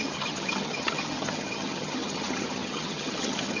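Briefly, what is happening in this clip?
Piglets grazing: faint tearing and chewing of grass with scattered small clicks over a steady hiss, and faint short high chirps now and then.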